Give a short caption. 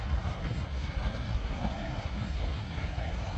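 Steady low rumble of a freight train pulling out, its loaded grain hopper wagons rolling over the tracks behind a Taurus electric locomotive.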